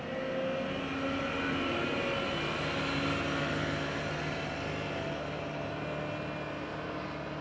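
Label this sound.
wheel loader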